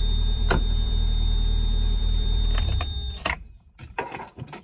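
1991 Mazda MX-5 Miata's 1.6-litre four-cylinder engine idling steadily, heard from inside the cabin, with a single click about a second in. The engine cuts off just before three seconds in, and a few light clicks and knocks follow.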